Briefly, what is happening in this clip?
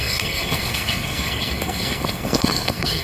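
A stray cat eating dry kibble from a plastic bowl: faint crunching and clicking.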